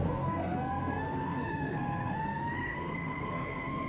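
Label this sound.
siren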